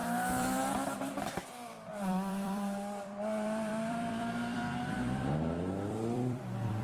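Sixth-generation Honda Civic hatchback accelerating hard, its engine revving up high. The pitch drops at an upshift about two seconds in, then climbs again to another shift near the end.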